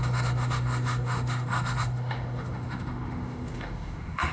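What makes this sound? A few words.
marker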